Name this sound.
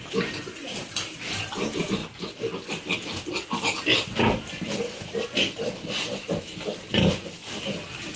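pig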